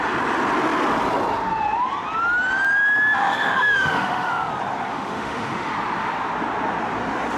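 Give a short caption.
Police car sirens over the noise of passing road traffic.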